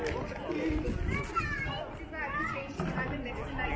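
Passers-by talking, with high children's voices calling out twice in the middle, over a low background rumble.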